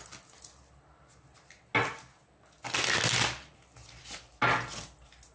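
A tarot deck being shuffled by hand and knocked together on a cloth-covered table: short sharp card slaps a second or two apart, with a longer, louder shuffle of the cards about three seconds in.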